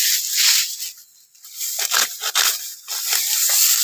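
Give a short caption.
Hand sickle cutting through dry wheat stalks: a few crisp tearing strokes over a rustle of dry straw.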